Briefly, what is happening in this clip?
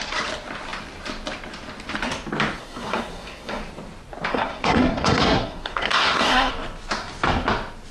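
Rustling and clicking as a filter bag is fitted into a Titan TTB430VAC 30-litre 1400 W wet and dry vacuum.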